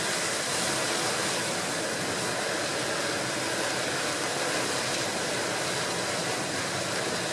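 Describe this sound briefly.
Storm surf and gale wind on the shore, heard as a steady, even roar with no separate wave crashes standing out.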